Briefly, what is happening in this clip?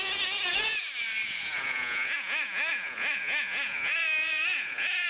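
Axial .28 two-stroke nitro glow engine of an HPI Savage X monster truck, revving up and down over and over as the truck is driven and jumped, its high pitch rising and falling with the throttle.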